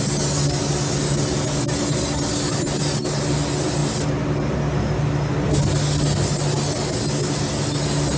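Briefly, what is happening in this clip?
Aerosol spray can hissing in long bursts as cleaner is sprayed onto the underside of a car hood.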